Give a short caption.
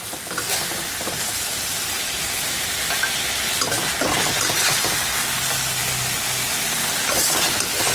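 Chicken breast and vegetables sizzling as they are stir-fried in a metal wok, with a steady frying hiss. A metal spatula scrapes and clicks against the pan over and over.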